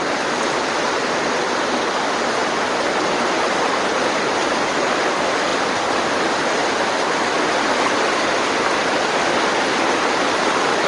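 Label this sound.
floodwater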